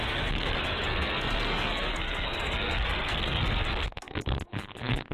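Loud, even static hiss from an analog FPV drone's video-link audio. About four seconds in it breaks up into choppy dropouts, then comes back.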